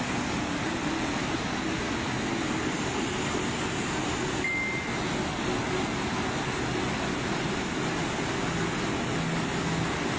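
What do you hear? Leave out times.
Muddy flash-flood torrent rushing down a steep hillside, a loud, steady roar of churning water.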